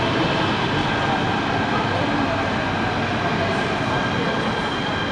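MTR K-stock subway train, Korean-built by Hyundai Rotem, running into the station and slowing, heard from the platform through closed platform screen doors. It is a dense rolling rumble with a steady high whine, slowly getting quieter.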